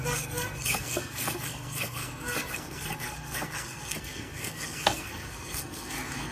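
Fish-cutting knife scraping and tapping on fish at a wooden cutting table, an irregular run of small scrapes and clicks. Two sharper knocks come, one just after the start and one about four and a half seconds in.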